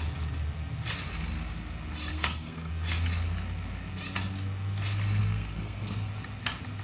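Radio-controlled model tractor's small electric drive humming low and steady, with scattered light plastic clicks from its mechanism as the mounted plough shifts.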